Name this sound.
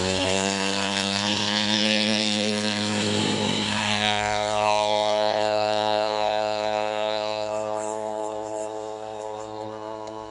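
model airplane engine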